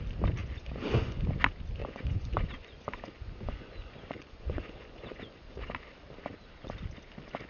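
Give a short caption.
Footsteps on a gravel dirt road at a walking pace, with irregular crunches and knocks and intermittent low rumbles.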